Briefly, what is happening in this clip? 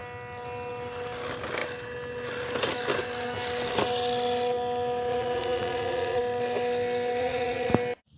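Electric drive motor and gearbox of an FMS Chevrolet K10 RC mini crawler whining at a steady pitch as it crawls, with a few sharp knocks as the tyres and chassis bump over tree bark.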